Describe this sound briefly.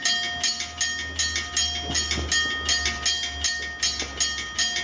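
Railroad crossing bells ringing together in fast, steady repeated strikes.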